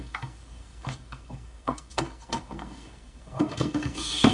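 Scattered light knocks and taps, irregular and a fraction of a second apart, from someone moving about a small room off camera, with a brief rustle and a louder thump near the end.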